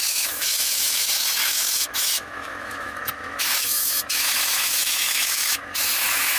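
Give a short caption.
Gravity-feed airbrush spraying metallic blue paint: a hiss of air and paint that stops and starts again many times in short breaks as the trigger is worked.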